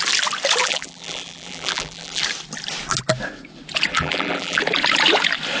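Water sloshing and splashing with scattered sharp clicks and knocks, the loudest about three and four seconds in, as a freshly landed bass is handled at the water's edge.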